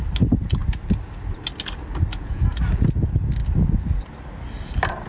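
Cooked brown crab being pulled apart by hand: the shell cracks and crackles in a run of sharp, irregular clicks over a steady low rumble.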